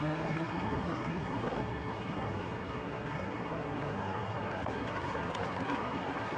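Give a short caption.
City street traffic.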